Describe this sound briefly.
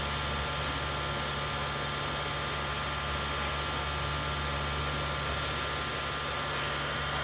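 Steady hiss of rumen gas escaping through a trocar cannula in a bloated cow's left flank, over a constant low hum.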